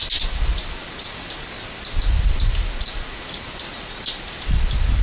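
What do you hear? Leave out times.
Computer mouse and keyboard clicking, in quick scattered clicks. Several louder low dull thumps fall among them at uneven intervals.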